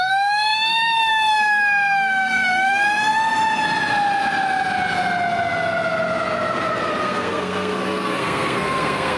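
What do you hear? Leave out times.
Fire truck siren wailing. It winds up quickly several times and slowly coasts down in pitch between rises, with the truck's diesel engine rumbling underneath.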